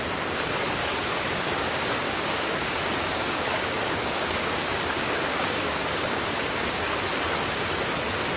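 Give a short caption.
Mountain stream running over rocks and a small cascade: a steady, even rush of water.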